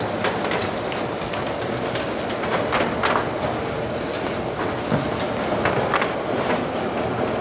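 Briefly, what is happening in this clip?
Mateer Burt AU404 roll-through glue wrap labeler running: a steady mechanical running noise from its belts and rollers, dotted with irregular clicks and clatters.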